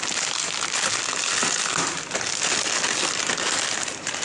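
Clear plastic wrapping crinkling and crackling as it is pulled off a block of foam sponge by hand, with one sharp crack about two seconds in.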